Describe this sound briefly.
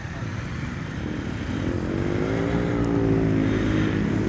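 2015 Honda CB300F's single-cylinder engine running under way, a steady low drone.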